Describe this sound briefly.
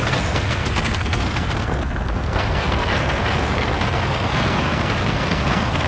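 Wind buffeting the microphone of a Zero FXE electric motorcycle ridden at road speed: a loud, steady whoosh, heaviest in the low end, with no engine note.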